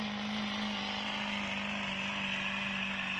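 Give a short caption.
Diesel pickup truck engine under full load dragging a weight-transfer sled in a truck pull, running at high steady revs. The engine note sags slowly as the sled bogs it down.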